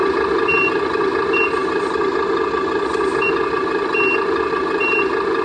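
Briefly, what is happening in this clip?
RC truck sound module playing a diesel truck engine through its small speaker.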